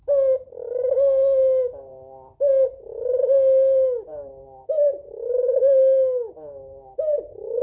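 A female white Barbary dove (puter) cooing its calling call to a male: four phrases in a row, each a sharp short note, then a long steady coo, then a softer, lower falling tail, repeated about every two and a half seconds.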